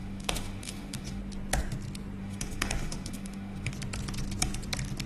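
Computer keyboard typing: irregular, faint key clicks over a low steady hum.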